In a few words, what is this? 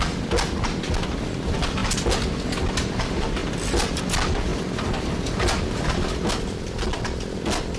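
stationary engine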